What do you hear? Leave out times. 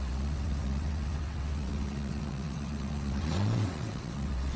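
Rhaetian Railway electric train on the Arosa line running: a steady low hum with several pitched lines.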